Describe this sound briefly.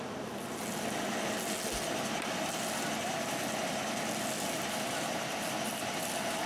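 A vehicle engine idling steadily amid outdoor street noise.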